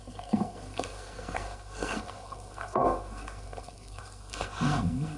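Close-up mukbang eating sounds: chewing and mouth noises, and fingers working rice and stew on plates. A single loud sharp knock comes about two and a half seconds in, and a brief hum follows a little later.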